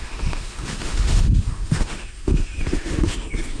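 Footsteps of a person walking, a few dull steps about a second apart, picked up by a handheld camera's microphone.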